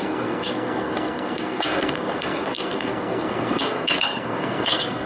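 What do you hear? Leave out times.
Scattered metal clicks and clinks as a gas canister is screwed onto the brass hose connector of a Fire-Maple FMS-105 camping stove.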